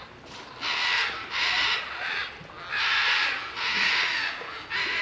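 California sea lion barking: a run of about six harsh, rasping barks, each under a second long, the first one faint.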